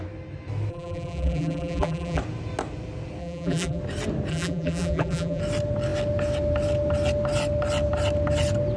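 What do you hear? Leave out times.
Metal blade scraping the charred surface off burnt wooden furniture by hand, in a steady run of back-and-forth rasping strokes.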